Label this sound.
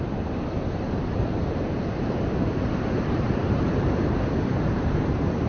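ocean waves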